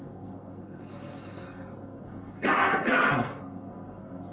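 A man coughs twice in quick succession, about two and a half seconds in, over a faint steady room hum.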